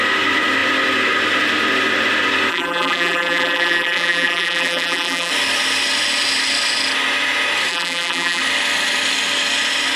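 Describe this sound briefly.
Wood lathe running with a steady motor hum while a carbide hollowing tool cuts inside a spinning vase of old, dry chestnut, a continuous scraping cut.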